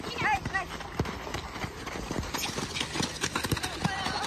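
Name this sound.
soccer players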